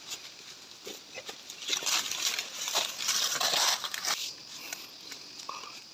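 Footsteps and rustling through dry leaves and undergrowth, with scattered crackles of twigs, loudest about two to four seconds in as the walker passes close, then dying away.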